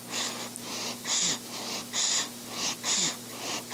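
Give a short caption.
Sleeping newborn sucking on a pacifier.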